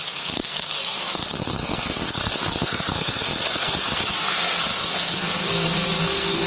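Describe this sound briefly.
Ground spice paste frying in mustard oil in a steel kadai, a steady sizzle throughout as it is stirred with a spatula.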